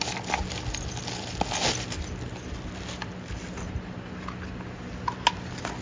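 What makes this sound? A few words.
packing material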